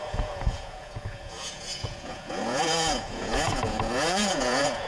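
Suzuki RM 85 two-stroke motocross engine under way, quieter at first, then revving up and down twice from about halfway through. Several sharp knocks break in along the way.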